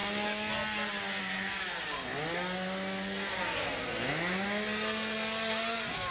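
A small engine running loudly at a steady pitch, which drops sharply and climbs back again about every two seconds, as if briefly loaded.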